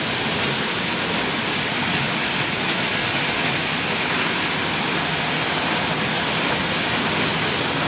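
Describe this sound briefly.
Roland Rekord four-colour sheet-fed offset press running, a steady, even machine noise without breaks.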